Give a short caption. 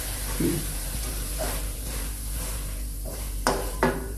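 Wooden spatula stirring and scraping carrot halwa around a metal kadai, with about five short scrapes against the pan.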